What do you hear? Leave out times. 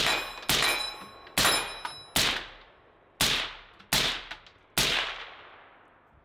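An AR-style semi-automatic gun firing.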